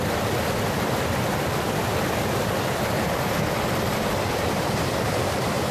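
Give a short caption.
Mountain stream rushing over boulders in small cascades, a steady, unbroken rush of water.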